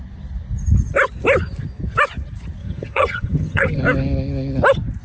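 Small puppy giving about six short, high-pitched yips, with a lower drawn-out whine near the end: playful barking at a crab it is toying with.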